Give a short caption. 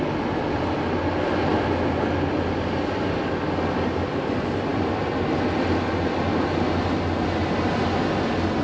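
A ship's engines running under way: a steady, low drone with an even rushing noise over it.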